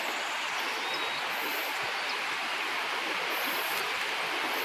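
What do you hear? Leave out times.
Steady rush of a stream or small waterfall in the ravine below, slowly growing louder.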